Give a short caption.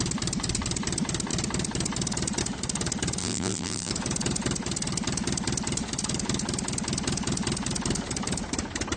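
Aircraft engine running with a fast, even firing beat.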